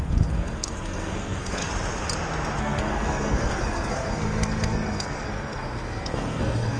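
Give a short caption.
Car traffic on a city street heard from a moving bicycle: a steady hum of engines and tyres, with an engine drone that rises and falls as a vehicle passes. Scattered light clicks and rattles run over it.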